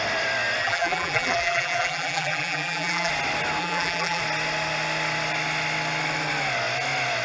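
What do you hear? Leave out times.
Tarantula X6 quadcopter's motors and propellers whining loudly close to the camera in flight.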